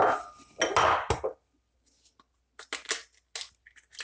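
Crockery knocking: a small egg bowl clinks against the large ceramic mixing bowl and the counter several times in the first second and a half as raw egg is tipped into grated potato. Lighter scattered clicks and rustles follow as gloved hands start working the mixture.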